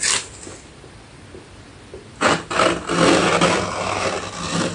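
Mostly near silence, with one brief soft noise about a quarter second in, then faint irregular rubbing and scraping from about two and a half seconds on as gloved hands lift an upturned plastic paint cup off the canvas and steady the canvas.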